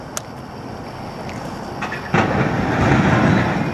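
Rumbling engine noise of a nearby heavy vehicle, possibly a skip loader. It starts faint and swells loud a little past halfway.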